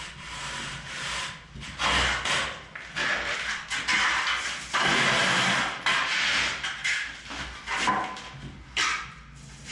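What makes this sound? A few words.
mortar scraping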